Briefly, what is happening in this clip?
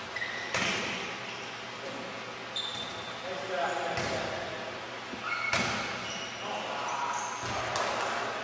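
Volleyball rally in a reverberant gymnasium: a volleyball struck by hands and hitting the floor, a dozen or so sharp slaps with an echoing tail.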